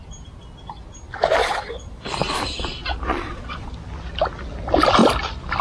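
A hooked chub splashing and thrashing at the water's surface as it is played in on a light lure rod. A series of irregular splashes begins about one and a half seconds in, and the loudest come near the end.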